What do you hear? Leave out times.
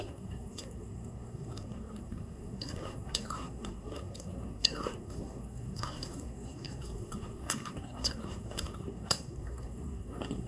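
Close-up chewing and mouth sounds of a person eating rice and curry by hand, with many small sharp clicks and a few crunches scattered throughout.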